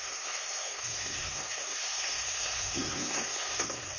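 Chopped onion, cumin and green chilli frying in hot mustard oil in a steel kadai: a steady sizzle, with a couple of light spatula knocks against the pan near the end.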